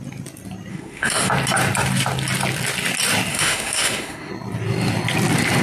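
Steel wire whisk mixing a thick curd-and-spice marinade in a bowl, its wires clicking and scraping against the bowl in a quick run of taps starting about a second in, then softer wet stirring near the end.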